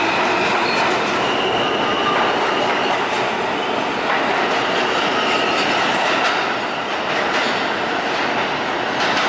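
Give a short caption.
R160 subway train pulling out of the station: a steady rumble of wheels on rail with repeated short, high-pitched wheel squeals.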